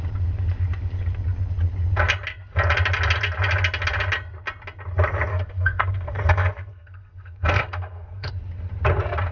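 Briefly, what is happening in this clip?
Anchor chain rattling and scraping as the anchor is hauled aboard at a catamaran's bow, with many sharp clicks that come and go over a steady low rumble.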